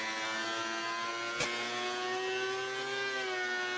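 DeWalt benchtop thickness planer running with a steady, loud whine as a board feeds through it, its pitch lifting slightly about three seconds in. One sharp click about one and a half seconds in.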